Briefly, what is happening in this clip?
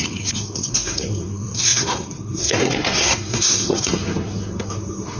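Light kitchen handling sounds as spices are added to a steel grinder jar.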